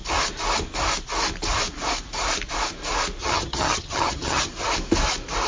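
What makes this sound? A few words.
paintbrush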